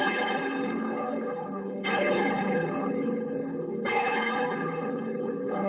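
Church bells ringing, with a fresh strike about every two seconds; each stroke rings on under the next.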